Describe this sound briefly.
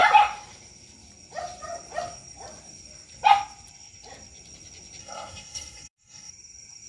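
Small dog barking: a handful of short barks at uneven intervals.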